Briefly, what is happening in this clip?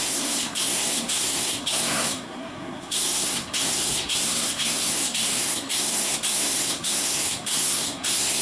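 Aerosol can of solvent-based glossy inkjet fixative lacquer spraying.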